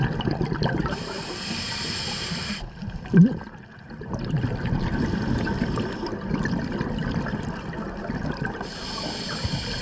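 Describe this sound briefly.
Scuba diver breathing through a regulator underwater.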